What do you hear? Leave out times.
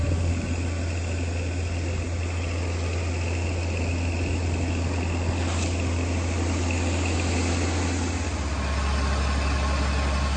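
Case IH 5230 tractor's diesel engine running steadily, heard from the open operator's seat.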